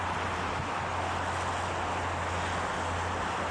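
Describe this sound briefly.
Steady, loud outdoor airport noise: the roar of jet engines on the airfield mixed with traffic.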